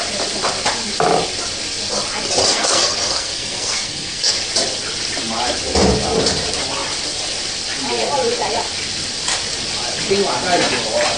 köln, maastrichter str., king wah - chinese food store
11.03.2009 21:30 alteingesessene chinesische garküche in der maastrichter str., köln / old-established chinese food store
Cologne, Germany